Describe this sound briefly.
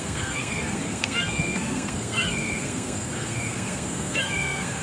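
A bird calling over and over.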